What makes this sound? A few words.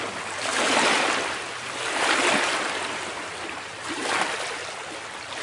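lake waves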